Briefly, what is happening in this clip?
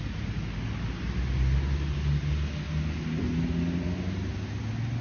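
Busy road traffic on a roundabout.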